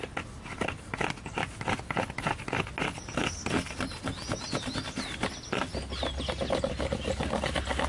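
Back of a knife scraping the spines off a prickly pear (nopal) cactus pad on a wooden board, in quick repeated rasping strokes.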